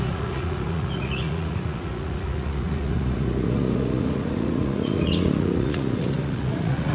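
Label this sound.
motor hum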